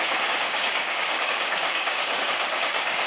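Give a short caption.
A diesel-hauled cattle train passing close by.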